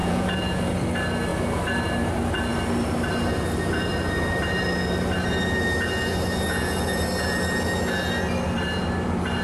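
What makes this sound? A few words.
passenger train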